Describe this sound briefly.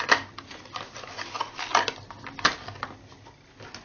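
Handling of a small paperboard box as it is opened and a ceramic ocarina slid out of it: scattered rustles, light clicks and taps at irregular intervals.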